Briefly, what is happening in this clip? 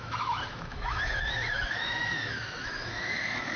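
Radio-controlled car's electric motor whining.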